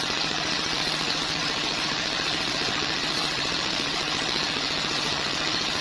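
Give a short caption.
Stationary diesel engine running steadily, driving a homemade table circular saw whose blade spins freely with no cut.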